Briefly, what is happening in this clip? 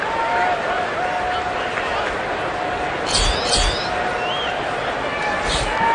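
Ballpark crowd murmur: a steady wash of many distant voices with scattered shouts and calls.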